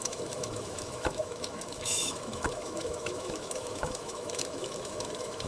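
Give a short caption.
Scuba breathing heard underwater through a diver's regulator.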